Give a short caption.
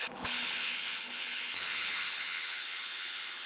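A cordless drill boring into a metal bar in a few short, uneven bursts.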